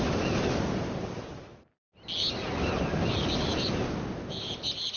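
Ocean surf washing in, swelling and easing, with small birds chirping in short bursts over it. The sound cuts out completely for a moment about two seconds in, then resumes.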